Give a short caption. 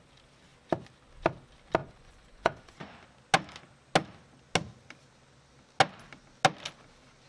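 Hammer blows knocking out a rotten wooden band board at the base of a shed.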